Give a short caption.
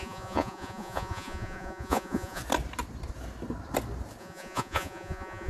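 Metal spade digging into soil packed with broken bricks.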